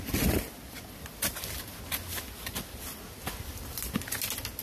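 A wooden pole jabbed into earth and roots while digging for bamboo shoots, giving irregular knocks and sharp clicks, with quicker clusters of strikes about half a second in and near the end.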